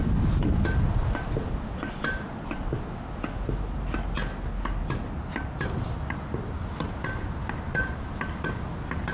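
Vurtego V3 air-spring pogo stick bouncing on pavement: a steady run of sharp knocks, about two to three a second, many with a short metallic ring. The bouncing stops near the end, and wind rumbles on the microphone at the start.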